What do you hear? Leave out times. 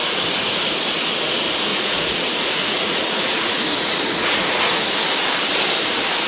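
Siphon-feed airbrush hissing steadily as it sprays black paint through a logo stencil.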